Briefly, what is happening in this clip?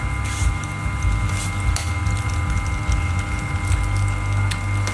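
Clear plastic bag of fried shallots crinkling in handling.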